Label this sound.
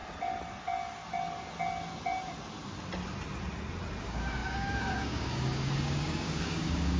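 crossing bell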